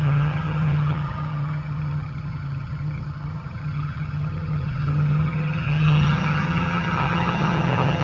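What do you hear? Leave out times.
Jeep engine revving up and down as it crawls off a rock ledge into a river.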